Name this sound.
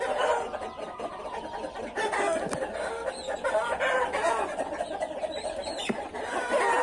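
chicken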